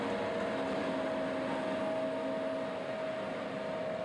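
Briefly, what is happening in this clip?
John Deere S780 combine running while harvesting corn.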